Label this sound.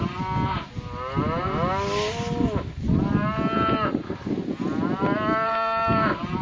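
cow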